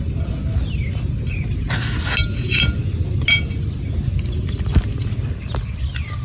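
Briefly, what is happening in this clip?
Sharp clicks of a steel kitchen knife striking a ceramic plate, several times, as a tomato is cut into wedges.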